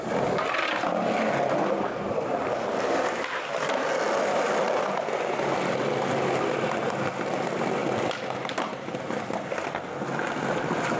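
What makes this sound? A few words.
skateboard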